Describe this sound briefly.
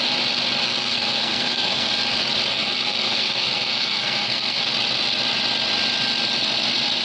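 Interdrain 1515 HT tracked chain trencher at work: its diesel engine runs steadily under load while the digging chain cuts through sandy soil. The noise is even and unbroken, a hiss with a constant engine hum beneath it.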